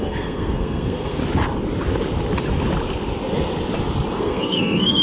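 Wind buffeting the microphone over sea water sloshing along the side of an inflatable boat. A short, wavering high whistle sounds near the end.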